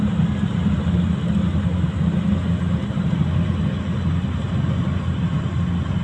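Rice combine harvester's engine running steadily, a low, even drone.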